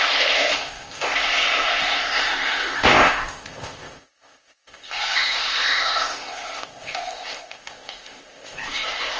Soundscapes > Other
Screen door at Kluane Cabins
A screen door with creaky hinge opens and closes. One version from inside a cabin, the other from outside? Door constructed of wood. Recorded at the Kluane Cabin at Kluane Cabins near Kathleen Lake, Yukon.
door-hinge, field-recording, kluane-cabins, kluane-national-park, screen-door, squeaky-hinge, yukon